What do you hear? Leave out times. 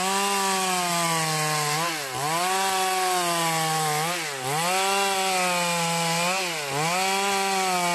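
Stihl MS 382 chainsaw, a 72 cc two-stroke, running at full throttle while ripping a wooden plank lengthwise along the grain.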